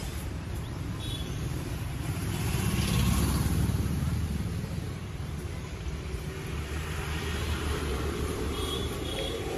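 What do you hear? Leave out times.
Street traffic noise.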